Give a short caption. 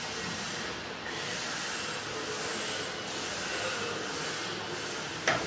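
Steady hiss and rush of water being filled into a TEP70 diesel locomotive's cooling system.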